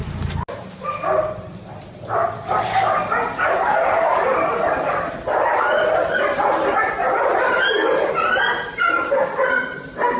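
Dog barks, yips and whimpers in quick succession, many short calls running close together. Under a second in, a low steady hum cuts off abruptly.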